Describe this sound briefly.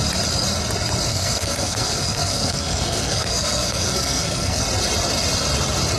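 Steady whir of a small centrifugal blower fanning a charcoal fire, mixed with street traffic noise.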